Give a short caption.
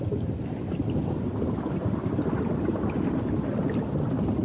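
Small waterfall rushing down an ice-covered cascade, a steady low rush of water.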